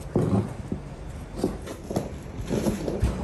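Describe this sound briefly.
Knife slicing red onion on a cutting board.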